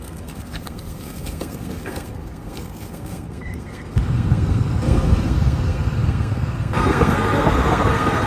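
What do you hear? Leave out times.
A car driving, with steady engine and road noise.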